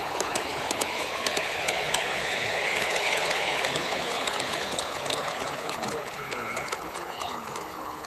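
Garden-scale model diesel locomotive and coaches rolling past on the track, wheels clicking sharply over the rail joints, louder about two and a half seconds in and fading as the train draws away, with people talking in the background.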